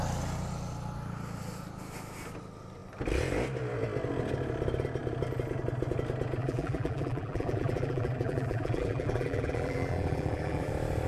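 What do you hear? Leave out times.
Sport motorcycle engine running as the bike sets off.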